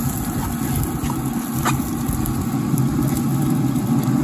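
Steady low rumble and hum of a running Traeger pellet grill, with one sharp click about two seconds in as metal tongs touch the grate.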